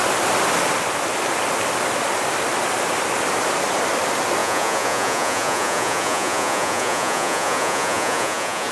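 Fast, swollen shallow river rushing over stones: a steady rush of water.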